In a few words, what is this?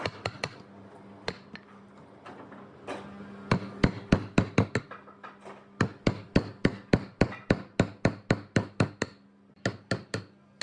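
mallet and chisel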